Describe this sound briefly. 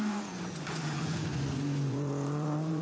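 A competition car's engine revving up and dropping back again and again as it is driven hard through a slalom course, with tyre squeal in the turns.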